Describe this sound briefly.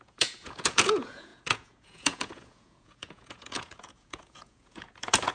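Hands handling small plastic toy playset pieces and doll parts: scattered clicks, taps and rustles.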